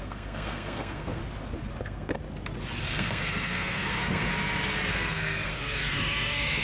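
Dremel 4000 rotary tool on a flexible shaft switched on about three seconds in, its high whine rising and then running steadily, after a few clicks of handling.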